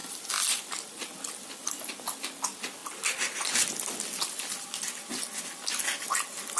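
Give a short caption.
Eating sounds of a man chewing luchi (fried puri) dipped in egg curry and aloo dum.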